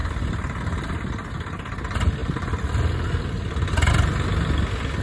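Swaraj 742 XT tractor's three-cylinder diesel engine running steadily at idle, with a brief clatter about two seconds in and a louder one about four seconds in.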